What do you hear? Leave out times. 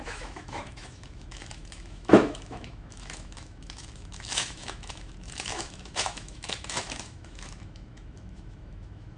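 Trading-card packaging being torn open and crinkled by hand, in short irregular bursts.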